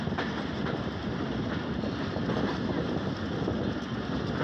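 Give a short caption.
Pakistan Railways express passenger coaches rolling on the track, heard from outside an open coach window, the wheels clattering over rail joints and points.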